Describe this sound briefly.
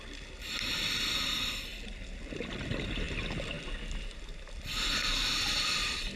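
Scuba diver breathing through a regulator: a short hissing inhale.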